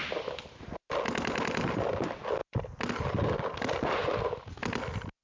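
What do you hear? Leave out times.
Paintball markers firing in long, rapid strings of pops, volley after volley with short breaks. The sound cuts out completely for an instant several times.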